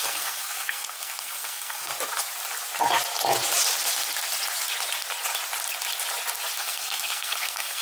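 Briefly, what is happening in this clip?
Beef slices frying in hot oil in a nonstick pan, a steady sizzle.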